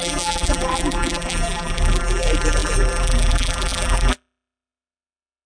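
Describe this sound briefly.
Mahindra Scorpio SUV's diesel engine running at low speed with a steady low rumble as the vehicle is driven slowly, with a few sharp clicks and people's voices over it.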